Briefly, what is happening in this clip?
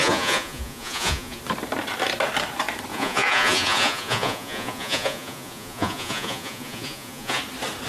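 Trading-card packs and box packaging from a 2020 Panini Select Baseball box being handled and torn open.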